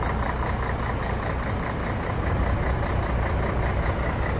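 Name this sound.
truck engine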